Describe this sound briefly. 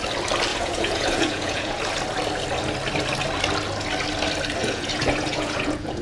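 Kitchen tap running into a rice cooker pot while rice is rinsed and stirred by hand.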